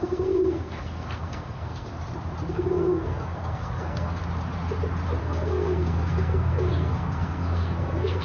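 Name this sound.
pigeon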